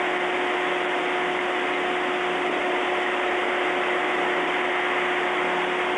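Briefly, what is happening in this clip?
Steady electrical hiss with a constant hum of several pitches from a live webcam's audio feed, unchanging throughout, with no bird calls.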